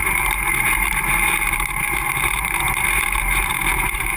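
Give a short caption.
ATV engine running steadily as the quad rides along a dirt trail, with a low rumble throughout.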